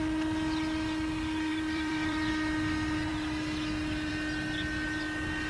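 Motor and propeller of a small radio-controlled model plane flying overhead, a steady drone held at one pitch.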